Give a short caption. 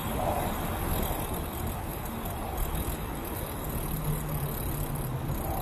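Steady wind and traffic noise heard from a moving bicycle in city traffic.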